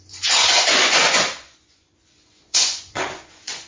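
A quick run of sharp clacks about half a second in, followed by three separate knocks in the second half, over a faint steady hum.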